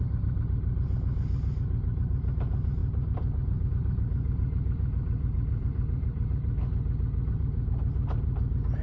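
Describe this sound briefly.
Motorcycle engine running steadily at highway speed, with road and wind noise, heard from on the bike.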